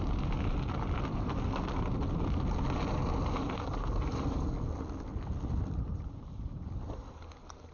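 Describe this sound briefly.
Wind buffeting an action camera's microphone on a mountain bike riding fast down a dirt singletrack, with tyre noise over the dirt and frequent short clicks and rattles from the bike.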